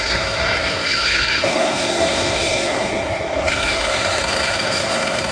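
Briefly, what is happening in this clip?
Bandsaw running and cutting through a block of wood, a steady whine with the hiss of the blade in the cut.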